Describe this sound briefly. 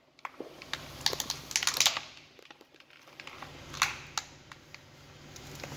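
Flat leather boots stamping on and crushing raw chicken pieces on a concrete floor.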